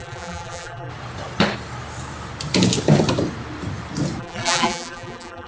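Handling noise: a few short knocks and rubs, the loudest about two and a half seconds in, over a faint steady hiss.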